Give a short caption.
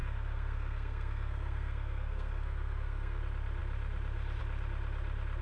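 Excavator's diesel engine running steadily at idle.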